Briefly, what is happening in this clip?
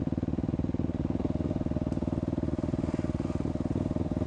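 Enduro dirt bike engine running as it is ridden along a forest trail.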